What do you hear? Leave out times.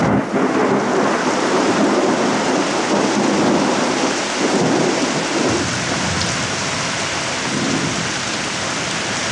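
Steady heavy rain with thunder.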